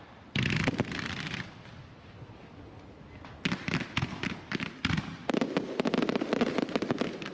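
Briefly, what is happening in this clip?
Aerial fireworks display firing.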